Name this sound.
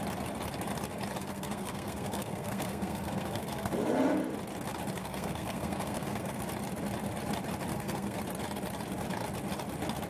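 car engine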